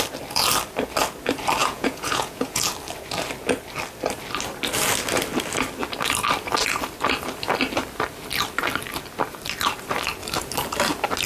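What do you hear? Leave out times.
Close-miked chewing of bread: a dense, irregular run of small crisp crunches and wet mouth clicks as a mouthful of crusty filled bread is chewed.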